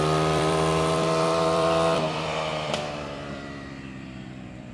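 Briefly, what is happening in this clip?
Small dirt bike engine revving up and down several times as it rides.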